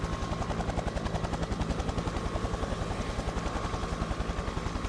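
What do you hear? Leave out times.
Helicopter in flight: rotor blades beating fast and evenly, with a steady high whine. It is a helicopter sound track laid on by the broadcaster over the aerial pictures.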